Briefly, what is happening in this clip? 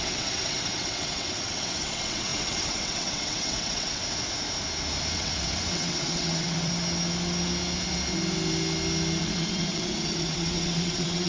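Blue Angels F/A-18 Hornet jet engines running at idle before takeoff: a steady, loud roar with a constant high-pitched whine.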